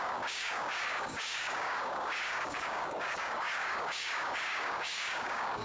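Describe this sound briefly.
Live rock band playing loud: electric guitars, bass and drums with constant drum hits. The sound is so loud for the phone's microphone that it stays pinned near full scale and comes out saturated and distorted.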